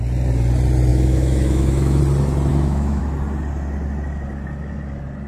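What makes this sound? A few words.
semi-truck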